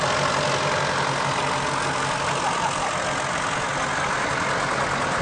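Vintage tractor engines running steadily at slow parade speed: a grey Ferguson passing close, with red Porsche-Diesel tractors coming up behind.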